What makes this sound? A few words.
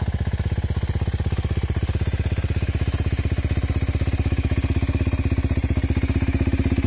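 motorcycle engine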